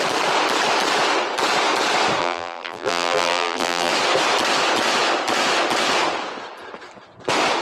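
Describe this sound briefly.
Canik Rival 9mm pistol fired in rapid strings of shots, several bursts with short pauses between them as the shooter moves.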